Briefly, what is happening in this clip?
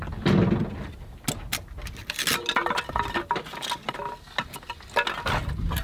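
Kindling being split with a large knife: repeated sharp knocks and cracks as the blade strikes and splits thin sticks of softwood, at an uneven pace, with small clatters of wood pieces.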